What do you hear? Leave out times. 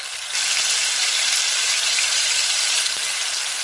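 Marinated chicken pieces sizzling as they fry in oil in a pan.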